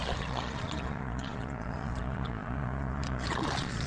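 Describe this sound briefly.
A hooked northern pike splashing at the water's surface as it is reeled in.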